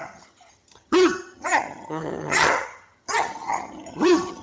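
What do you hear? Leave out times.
Great Dane puppy protest-barking in a fast string of loud, high barks and yips with a grumbling edge, each bark rising and falling in pitch.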